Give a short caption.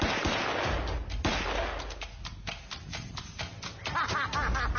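Gunfire.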